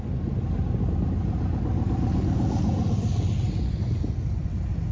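A Volkswagen Type 3's air-cooled flat-four runs at low speed, a steady low rumble heard from inside the car. A hiss, like tyres on wet pavement, swells and fades in the middle.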